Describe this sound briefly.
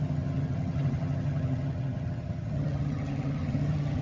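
Ford Mustang Boss 302's 5.0-litre V8 running just after starting, at a steady idle.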